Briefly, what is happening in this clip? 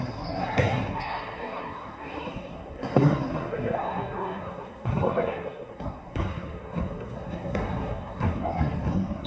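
Basketball bouncing on a hardwood gym floor during play.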